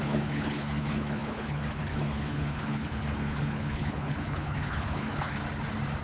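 Steady low engine hum at an even pitch, over a noisy background.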